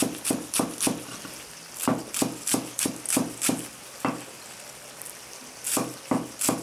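Cleaver chopping spring onions on a thick round wooden chopping block: quick knocks about three a second, in three runs with two short pauses between them.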